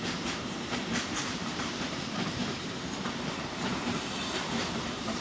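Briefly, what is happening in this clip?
Intermodal container freight train, hauled by an E.494 electric locomotive, rolling past with its wagon wheels clattering over the rail joints.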